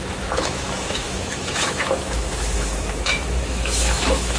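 A spatula stirring a thick stew of lobster and vegetables in an aluminium pot, with a few scattered scrapes and knocks against the pot over a low steady hum.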